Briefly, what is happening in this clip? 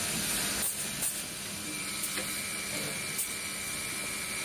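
Six-sided CNC boring machine running: a steady mechanical hum with scattered sharp clicks from the drilling heads at work.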